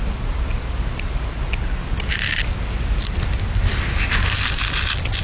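Cat chewing and tearing at a squirrel carcass: scattered sharp clicks of bites, a short crackly tear about two seconds in, and a denser run of crackling near the end, over a low steady rumble.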